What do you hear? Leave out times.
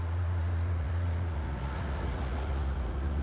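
Commuter train's diesel locomotive running under power as the train pulls out of the station, a loud steady low engine drone.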